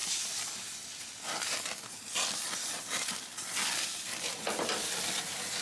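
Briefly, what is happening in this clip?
Koobideh kebab skewers sizzling over the flames of a grill: a loud hiss that swells and dips, with a few sharp crackles.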